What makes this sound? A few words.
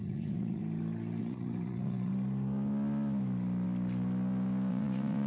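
vehicle engine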